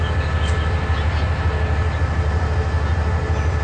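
Railway diesel engine idling steadily: a low, evenly pulsing rumble with a faint steady hum above it.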